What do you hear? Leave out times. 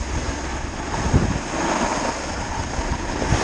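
Wind rushing over the microphone and a snowboard sliding and scraping over snow on a downhill run, the noise swelling and fading several times.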